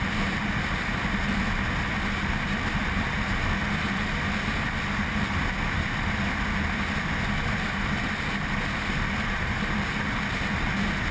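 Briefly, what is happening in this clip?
Car engine running at track speed.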